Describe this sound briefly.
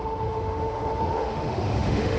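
Italo AGV ETR575 high-speed electric train running past.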